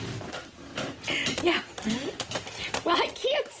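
Voices talking, the words indistinct, with a short scuffing noise at the very start.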